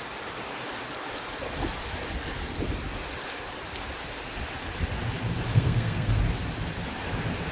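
Heavy rain falling steadily, with a low rumble of thunder coming in about one and a half seconds in and loudest around five and a half seconds in.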